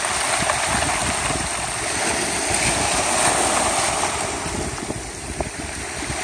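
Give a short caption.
Small waves breaking on a pebble beach.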